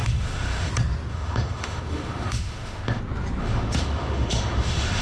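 A large butcher's chopping knife striking a goat leg on a wooden chopping block: seven sharp chops, unevenly spaced, about one or two a second.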